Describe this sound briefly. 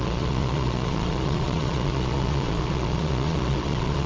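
Helicopter running steadily in flight: a constant engine and rotor noise with a steady low hum that does not change.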